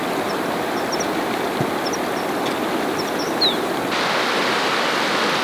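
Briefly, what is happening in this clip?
Steady rush of running water from a small mountain stream.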